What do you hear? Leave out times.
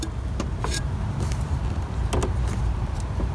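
Scattered small clicks and taps as hands work a rubber timing belt onto the engine's toothed sprockets, over a steady low rumble.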